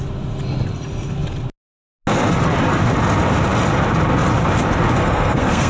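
Steady low rumble of engine and tyre noise heard inside a moving Toyota car's cabin. It drops out for about half a second near one and a half seconds in, then returns louder with more road hiss.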